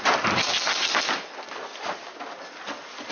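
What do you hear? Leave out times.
Airsoft guns firing single shots in quick succession at close quarters, with sharp clicks and knocks throughout.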